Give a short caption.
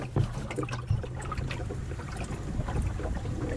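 Water trickling and lapping along the hull of a small open sailing dinghy under way, over a low steady rumble.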